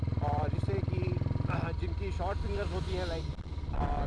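Royal Enfield Classic 350's single-cylinder engine running through an aftermarket exhaust while the bike is ridden, a steady low note whose pitch shifts about halfway through.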